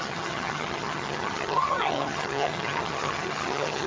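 Bathtub faucet running, a steady stream of water pouring from the spout into the tub. A brief voice slides up and down about two seconds in, over the water.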